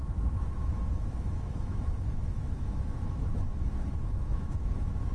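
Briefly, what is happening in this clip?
Road and engine noise inside a van's cabin at highway speed.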